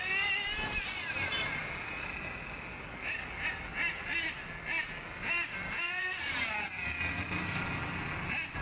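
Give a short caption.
A radio-controlled model car's motor, whining up in pitch several times as it accelerates, over steady street traffic noise.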